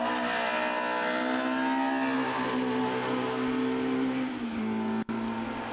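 Engine of a Group H hill-climb race car running hard at high revs as it climbs, holding a nearly steady pitch. The pitch steps lower a little past four seconds in, and the sound cuts out for an instant about five seconds in.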